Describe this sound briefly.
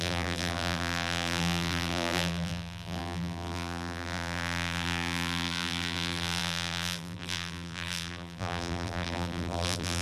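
Enduro motorcycle engines revving hard, the pitch rising and falling over and over as the throttle is worked under load on a climb.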